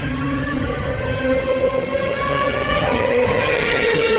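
Racing motorcycle engines running at high revs on the circuit, the pitch climbing slowly and then dropping suddenly about three seconds in.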